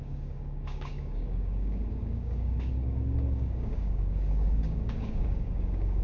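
Public bus running, heard from inside the cabin: a steady low engine hum that changes about one and a half seconds in to a deeper, louder rumble as the bus gets under way, with a few brief rattles.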